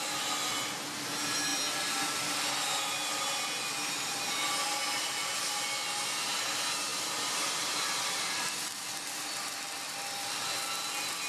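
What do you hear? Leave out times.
Flux-cored arc welding on carbon-steel plate in the vertical (3G) position.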